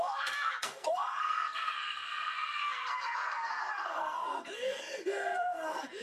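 A boy screaming in a tantrum: one long high scream held for about three seconds, then a run of short shrieks and yelps. A few sharp knocks come near the start and near the end.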